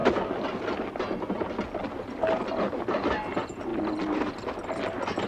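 Horses walking on dry dirt, their hooves clip-clopping in an irregular, overlapping string of knocks.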